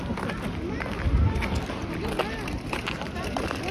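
Voices of several people talking around the microphone outdoors, in short scattered snatches, over a steady background hum of outdoor noise. About a second in there is a brief low rumble.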